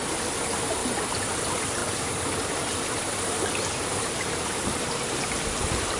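A shallow forest stream flowing: a soft, steady rush of water, with a single click near the end.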